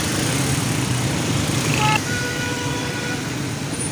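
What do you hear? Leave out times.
Road traffic on a rain-wet road: a steady wash of cars and motorcycles passing.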